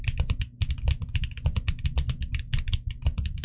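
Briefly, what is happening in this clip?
Continuous fast typing on a TG67 V3 mechanical keyboard with Kinetic Labs Latte linear switches (HMX, 63.5 g) under 1.5 mm dye-sub PBT keycaps, dense key strikes and bottom-outs close to the microphone.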